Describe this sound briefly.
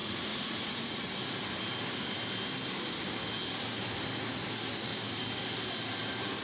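Twin-engine jet airliner taxiing, its turbofan engines running at taxi power: a steady rushing noise with a thin high whine.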